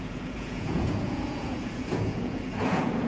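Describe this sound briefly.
Kronce 18-cavity PET preform injection moulding machine running through its cycle. Steady machine noise carries a loud hiss that builds.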